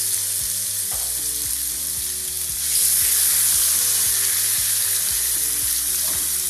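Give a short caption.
Seasoned chicken cubes frying in hot olive oil in a frying pan.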